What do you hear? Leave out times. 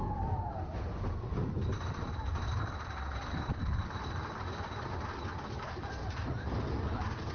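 Big Thunder Mountain Railroad mine-train roller coaster rumbling and clattering along its track, heard onboard.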